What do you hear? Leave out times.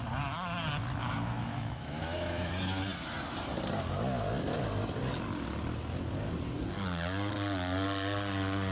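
Enduro dirt bike engines revving hard under load, their pitch rising and falling rapidly with the throttle.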